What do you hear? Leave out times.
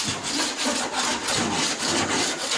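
Body file being floated lightly across a sanded steel car door panel, a steady run of short rasping strokes. This is a check for high metal before filler: high spots would show up as louder contact, and here the file only touches in a few spots.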